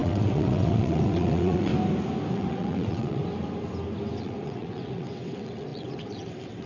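A motor vehicle's engine running close by and gradually fading away, its note rising slowly as it goes.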